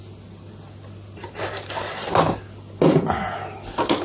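A few sharp knocks and clatters of things being handled and set down on a hard worktop, starting about one and a half seconds in, the loudest fitting a bottle of malt vinegar being put down. A faint steady hum lies underneath.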